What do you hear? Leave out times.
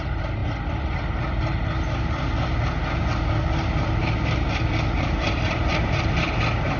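ALCO WDM-3A diesel-electric locomotive's 16-cylinder engine chugging under power as it pulls a passenger train away, growing steadily louder as it draws near and passes close.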